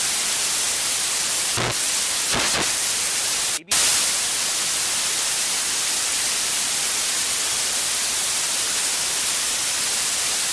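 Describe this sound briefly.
Loud, steady white-noise static hiss.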